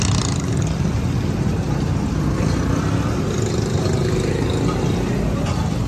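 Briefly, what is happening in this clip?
Chicken rolls deep-frying in a tray of hot oil, with a steady sizzle over a steady low rumble.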